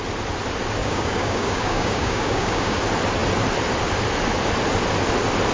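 Small waterfall spilling over a rock ledge into a pool: a steady rush of falling water.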